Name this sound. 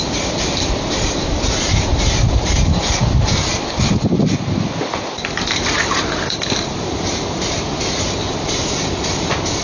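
spray paint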